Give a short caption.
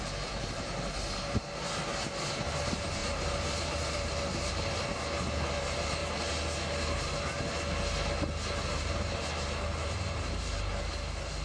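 Westland Sea King HAR.3A helicopter running on the ground: a steady high turbine whine over a dense rushing noise.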